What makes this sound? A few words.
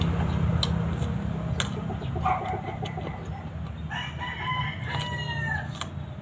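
rooster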